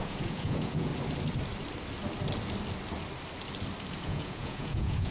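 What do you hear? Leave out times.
Heavy rain falling steadily on corrugated tin sheets and foliage, with water streaming off a roof edge.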